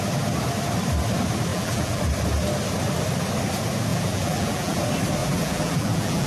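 Loud, steady rushing of falling water.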